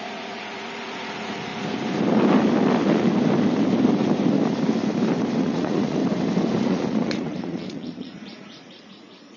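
Small Lazer table fan running: a steady motor hum, then a loud rush of air from the spinning blades from about two seconds in, which dies away near the end. A single click comes shortly before the rush fades.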